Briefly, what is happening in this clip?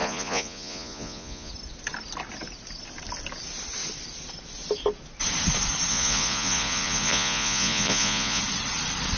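Hot tea poured from a metal kettle into glass tea glasses, in several short pours, with sharp clinks of glass and kettle between them.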